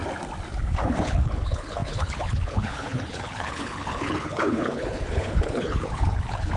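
Water splashing and churning as a swimmer strokes across a well, with a low rumble underneath.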